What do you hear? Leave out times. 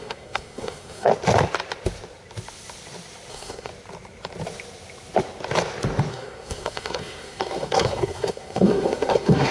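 A T-bar applicator dragging and spreading wet floor finish across a wood floor. It makes soft swishes with scattered, irregular clicks and taps.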